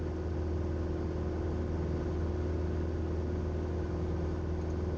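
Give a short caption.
Grumman Tiger's four-cylinder Lycoming O-360 engine and propeller running steadily in flight, heard from inside the cabin as an even, low drone.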